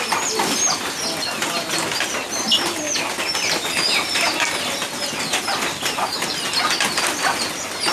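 Birds chirping throughout, with many short high calls overlapping, and scattered light clicks in between.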